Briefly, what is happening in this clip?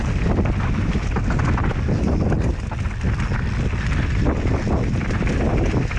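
Wind buffeting the microphone of a camera on a mountain bike moving fast down a trail, mixed with constant clatter and jolts from the bike over rough ground.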